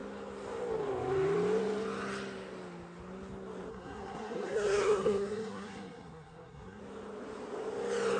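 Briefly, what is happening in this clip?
Can-Am Maverick X3 side-by-side's three-cylinder engine held at high, nearly steady revs while it spins donuts, its tires squealing and smoking on asphalt.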